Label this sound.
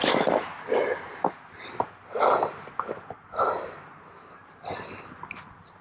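footsteps in snow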